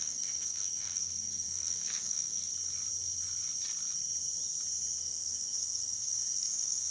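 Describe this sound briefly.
A steady, high-pitched chorus of insects droning without a break, with a few faint clicks beneath it.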